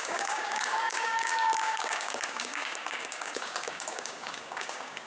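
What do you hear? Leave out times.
Applause from a small audience in an ice rink.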